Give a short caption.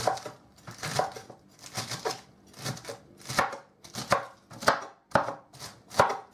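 Chef's knife dicing shredded iceberg lettuce on a cutting board.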